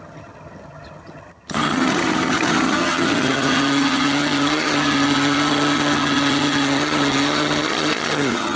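An O.S. 46 two-stroke glow engine on an RC model airplane starting under an electric starter about two seconds in, its pitch rising quickly as it catches. It then runs steadily at high speed, and near the end settles to a lower steady pitch.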